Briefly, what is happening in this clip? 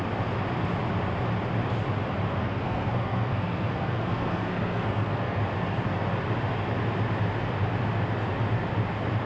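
Steady low hum and rumble of a 500 series Shinkansen train at a station platform, moving slowly or standing.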